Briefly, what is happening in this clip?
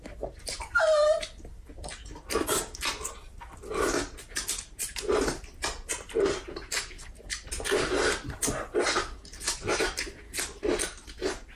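Close-miked mukbang eating sounds: wet chewing, slurping and tongue-licking of a plate, made up of many small clicks and smacks.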